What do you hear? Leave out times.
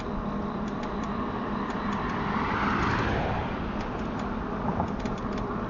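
Modded fat-tire e-bike climbing a steep hill, its motor and tyres running steadily under heavy load, the kind of climb that quickly drains the battery toward cutoff voltage. Traffic swells past a few times.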